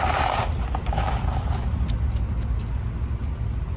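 Wire Tomahawk live trap clattering and its metal door scraping open as a feral cat bolts out, a loud burst of rattling in the first half-second. A few light clicks follow over a low steady rumble.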